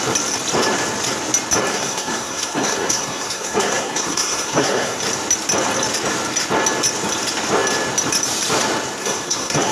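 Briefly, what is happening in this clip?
Automatic aluminium aerosol can trimming machine running: a continuous mechanical hiss with a regular clatter of metal knocks.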